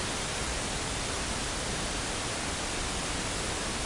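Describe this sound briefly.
Steady hiss of recording background noise, even and unchanging.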